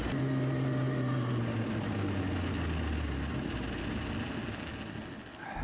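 DIY electric snowmobile with an ME1115 motor riding along a snowy trail: steady track and drive noise with wind on the microphone and a steady high whine. It dies down near the end.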